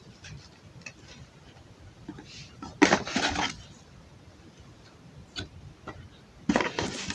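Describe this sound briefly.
Hands handling cardboard packaging inside a box: scattered clicks and scrapes.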